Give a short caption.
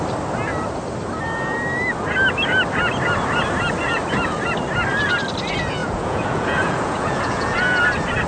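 A flock of birds calling with many quick, wavering cries, in two long bouts, over a steady wash of sea surf.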